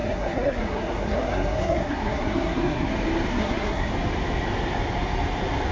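Red DB regional electric multiple unit moving along a far track: a steady low rumble with its traction motors whining in a tone that rises slowly in pitch.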